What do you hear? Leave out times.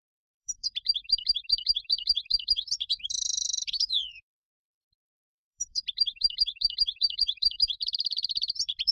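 European goldfinch singing.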